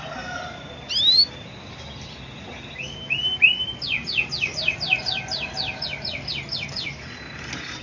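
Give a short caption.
Domestic canary singing energetically in long, fast trills of rapidly repeated high sweeping notes, phrase after phrase with short pauses between.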